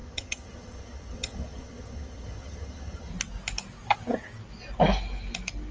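Computer mouse clicking: about eight sharp clicks, several in quick pairs, with a soft, duller sound about five seconds in.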